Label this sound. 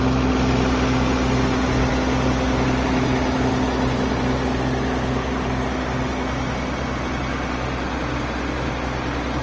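tractor engine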